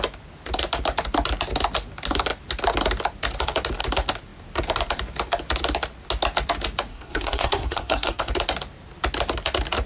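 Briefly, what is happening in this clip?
Typing on a ROYCHE Disney Mickey Mouse retro membrane keyboard with round typewriter-style keycaps.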